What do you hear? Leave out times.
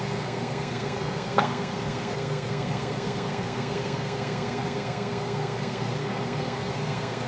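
Steady hum of a kitchen range hood fan over pork belly frying in oil in a wok.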